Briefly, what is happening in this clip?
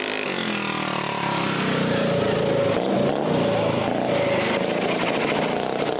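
Racing riding lawn mower engines running hard and revving, their pitch rising and falling as the mowers run the track.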